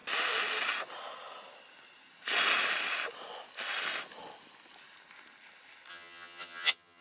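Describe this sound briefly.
Open wood fire burning under a cooking pan.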